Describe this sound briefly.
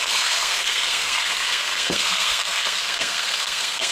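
Raw chicken pieces sizzling in hot oil in a metal wok, stirred with a steel ladle that knocks against the pan a few times.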